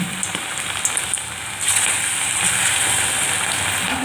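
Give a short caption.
Battered chicken pakoras deep-frying in hot oil in a kadai: a steady sizzle with scattered small pops and crackles.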